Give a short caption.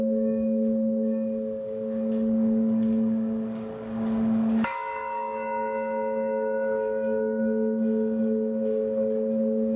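A large bronze blagovest.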